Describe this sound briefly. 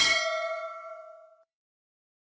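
A few short clicks.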